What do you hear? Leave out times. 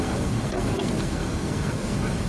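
A few light clicks and taps of a metal hanger tube being worked into the plastic seat-mount hub of a Graco Simple Sway baby swing.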